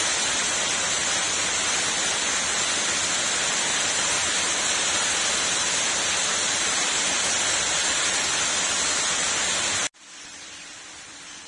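A steady, loud hiss, even across all pitches with no distinct events in it. It cuts off abruptly about ten seconds in, leaving a much fainter hiss.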